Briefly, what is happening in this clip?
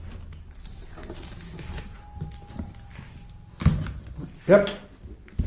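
A large cardboard box being handled: faint rubbing and light taps of hands on the cardboard.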